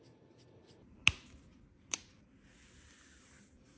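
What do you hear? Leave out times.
Marker tip stroking across paper with a soft, scratchy hiss, broken by three sharp clicks.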